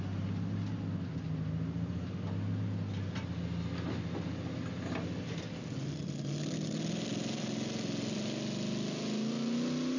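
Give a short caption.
Supercharged engine of a super modified two-wheel-drive pulling truck running at full throttle under the sled's load, its pitch slowly falling as the sled bogs it down.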